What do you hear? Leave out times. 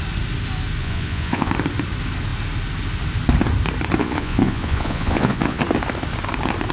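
Aerial fireworks going off.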